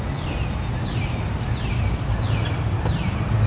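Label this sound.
songbird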